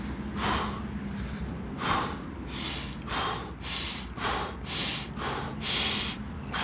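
A man taking short, forceful breaths, about one a second and quicker in the middle, as he braces to lift a heavy sandbag load of about 200 lb.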